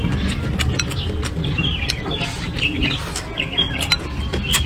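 Close-miked chewing with many short wet mouth clicks, over a steady low rumble; birds chirp from about two seconds in.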